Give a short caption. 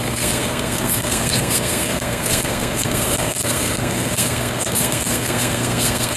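Wooden knitting needles clicking lightly and yarn rustling as stitches are knitted.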